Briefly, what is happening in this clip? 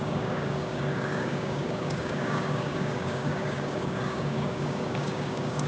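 Steady mechanical hum with a few held low tones, unchanging throughout.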